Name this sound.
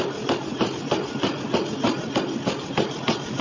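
wire brush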